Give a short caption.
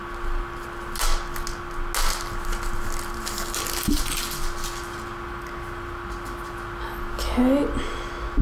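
Hands handling craft materials on a table.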